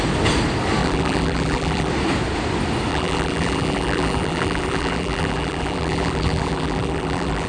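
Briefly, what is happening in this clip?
Vintage New York subway train (BMT Triplex D-Type cars coupled with the Train of Many Metals) running around a curve on an elevated steel structure, wheels clicking over rail joints.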